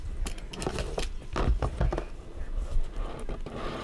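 Small cardboard trading-card box handled and opened by hand: a series of light knocks and scrapes, then a soft rustle of cardboard near the end.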